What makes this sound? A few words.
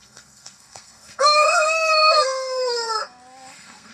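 chicken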